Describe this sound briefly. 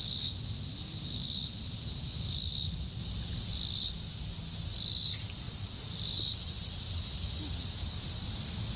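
Summer insect chorus.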